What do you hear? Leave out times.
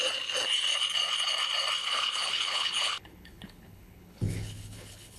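Round sharpening stone scraped along a steel axe edge in quick strokes, a steady high tone running through the scraping. Before it, hands rub finish into the wooden handle with softer strokes.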